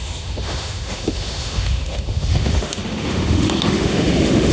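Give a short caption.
Wind rumbling on the camera microphone, a steady low buffeting.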